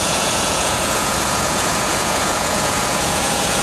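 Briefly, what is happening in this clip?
Tractor engine running steadily, driving a belt-powered paddy thresher, with the thresher's steady machine noise.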